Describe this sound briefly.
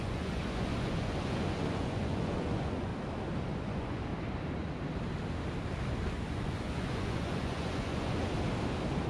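Steady rush of surf from the artificial wave pool's machine-made waves breaking and running, with some wind noise on the microphone.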